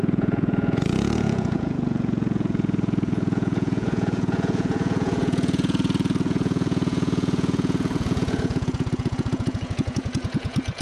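Small single-cylinder pocket bike engine running steadily, then its firing slows into separate pops from about eight seconds in as the engine winds down and dies near the end.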